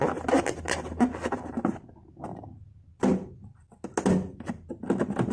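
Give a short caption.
Fingers rubbing and squeezing a filled rubber balloon: scratchy, crackly rubber-on-skin friction in several bursts.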